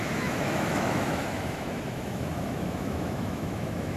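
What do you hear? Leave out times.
Ocean surf.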